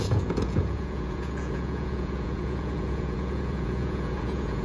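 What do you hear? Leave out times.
CCC Labrie Expert split-body garbage truck running, with clanks and hydraulic noise as a cart is tipped into the hopper.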